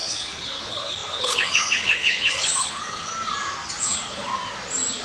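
Small birds chirping over steady outdoor background noise. About one and a half seconds in, a quick run of about seven sharp chirps in under a second is the loudest sound.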